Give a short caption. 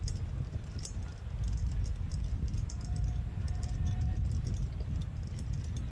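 Outdoor racetrack ambience as horses are walked on the dirt track: a steady low rumble, with many scattered light clicks and jingles.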